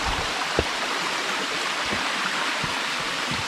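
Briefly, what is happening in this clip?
Steady rush of water from a small rocky mountain stream and a thin waterfall pouring down a rock face into a pool.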